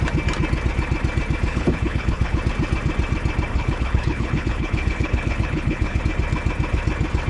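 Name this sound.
boat engine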